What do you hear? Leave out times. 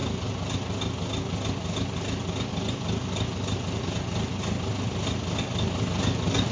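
Case 580C backhoe engine running steadily and growing louder as the machine approaches.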